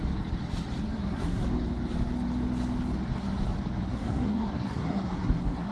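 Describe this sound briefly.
Schlüter Super 1500 TVL tractor's diesel engine running steadily under load as it pulls a plough, drawing closer.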